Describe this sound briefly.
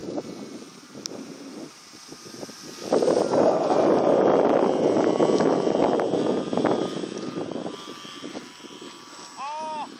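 Radio-controlled model airplane's motor and propeller droning in flight, under wind buffeting the microphone.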